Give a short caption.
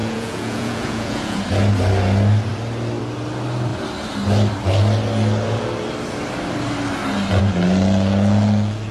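Straight-piped diesel truck engines revving and pulling away. The engine note climbs, breaks off and drops again over and over as the driver shifts up through the gears.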